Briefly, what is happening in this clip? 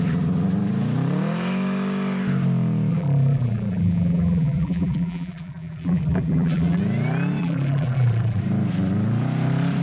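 2012 Subaru WRX's turbocharged 2.5-litre flat-four revving up and down again and again as the car works to pull itself out of deep snow.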